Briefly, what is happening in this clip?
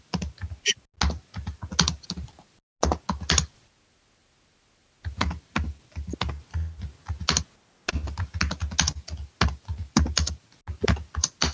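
Computer keyboard typing, faint over a video-call microphone: irregular runs of key clicks.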